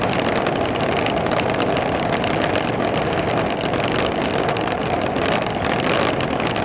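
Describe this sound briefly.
Steady rushing wind buffeting the microphone of a bike-mounted camera, mixed with tyre noise on asphalt as the bike rolls along at a constant speed.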